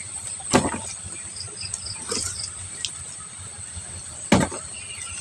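Two sharp knocks about four seconds apart as a catch of shrimp and small fish is handled in a plastic tub, over a steady high-pitched chirring of insects.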